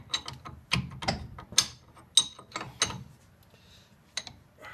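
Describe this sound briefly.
Scattered metallic clicks, taps and clunks from hand-adjusting a metal lathe's compound rest and quick-change tool post.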